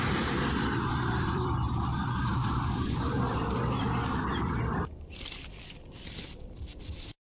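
Outdoor field ambience: a steady high insect drone, like crickets, over a low rumble. About five seconds in it drops abruptly to a much fainter background, and then cuts to dead silence near the end.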